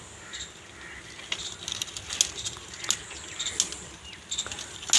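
Dry leaves and twigs crackling now and then as the pile is stepped in and handled, with about five sharp cracks over a quiet background, the loudest near the end.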